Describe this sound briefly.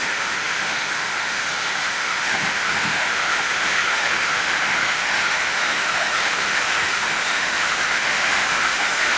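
Heavy tropical rain pouring down in a steady hiss onto corrugated metal roofs and a wet concrete yard, with water streaming off the eaves.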